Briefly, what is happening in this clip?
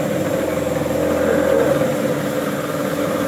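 Boat engine running steadily at cruising speed.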